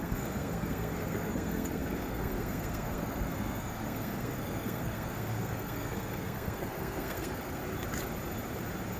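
Steady outdoor background noise with a low rumble and a faint steady high whine, starting after a moment of silence. A few faint footsteps on a dirt footpath come near the end.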